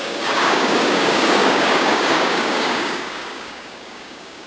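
An ocean wave breaking on the beach: the surf swells up less than half a second in, holds for about three seconds, then washes away and fades.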